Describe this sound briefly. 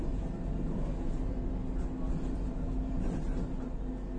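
Inside an Isuzu Novociti Life city bus on the move: the engine and drivetrain run steadily under a low road rumble, their tones gliding slowly in pitch as the bus changes speed.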